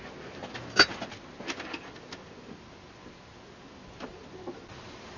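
A few faint, sharp clicks and ticks from handling fine motor winding wires and a multimeter probe, the loudest click about half a second in.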